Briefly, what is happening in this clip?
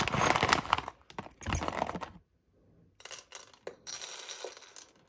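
Coffee beans poured scoop by scoop into the bean hopper of a recolte fully automatic coffee maker, rattling in a string of short bursts with quiet gaps between.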